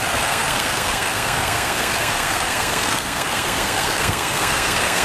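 Small waves lapping and washing up on a sandy shore, with wind buffeting the microphone.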